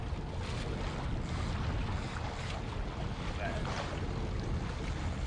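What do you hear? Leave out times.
Sport-fishing boat under way at trolling speed: a steady low rumble with water washing along the hull and wind on the microphone.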